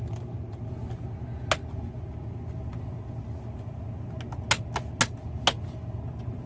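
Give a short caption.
Plastic clips of a laptop screen bezel snapping into place as the trim is pressed home around the lid.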